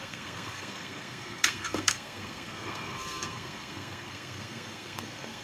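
A few sharp clinks and clicks about one and a half seconds in, and one fainter near the middle, as metal-cased switching power supply units are shifted on a glass cabinet shelf. Steady room noise sits under them.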